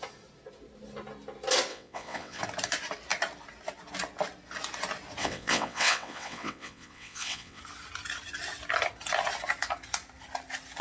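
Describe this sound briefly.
Cardboard packaging inserts being pulled and shifted inside a box: rustling and scraping with irregular sharp knocks and clatters.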